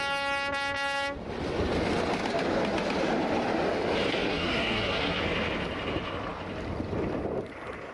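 Sulzer-engined 060-DA (LDE2100) diesel-electric locomotive sounding its horn in one steady blast of about a second and a half, then the loud running noise of the approaching locomotive.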